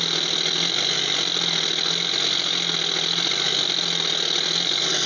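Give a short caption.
Tractor engine sound running steadily at idle with an even, repeating low chug. It is a recorded engine sound, not a real engine: the homemade toy has no engine.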